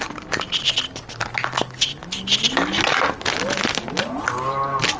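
Plastic packaging crinkling and rustling as a product is unwrapped by hand, in scattered crackles with a louder flurry about three seconds in.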